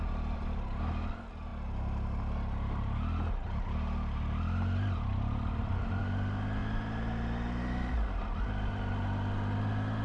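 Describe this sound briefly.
Triumph Tiger 800's inline-three engine heard from the rider's seat while riding, its pitch climbing and falling several times as it revs up and changes gear.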